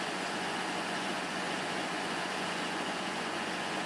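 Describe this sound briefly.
Tub grinder's 650-plus-horsepower Cummins diesel engine running steadily.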